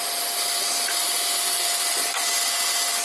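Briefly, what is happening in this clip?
Hand-tool work on a wooden cricket bat's damaged toe: a string of sharp clicks, knocks and scrapes as it is cut and worked.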